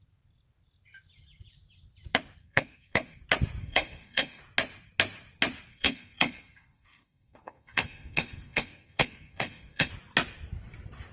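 Small hatchet chopping into a thin upright wooden pole with quick, even strokes, about two and a half a second: a run of about eleven, a short pause, then about seven more.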